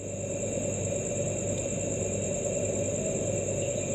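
Steady background noise with a low hum and a faint, constant high-pitched whine, with no distinct events: room tone.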